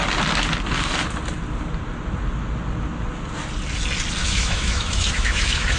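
Water from a garden hose wand spraying into freshly potted soil in terracotta pots, a steady hiss that starts about three and a half seconds in. Before it, a few short rustling bursts as hands work the potting soil.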